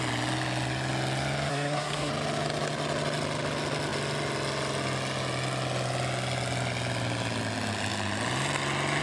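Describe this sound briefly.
A red International farm tractor's engine working hard under load as it pulls a weight transfer sled down the track.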